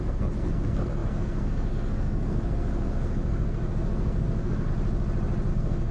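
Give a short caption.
Engine of a motorised wooden river boat running steadily under way.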